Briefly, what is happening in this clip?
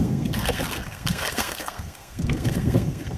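Wind buffeting the microphone.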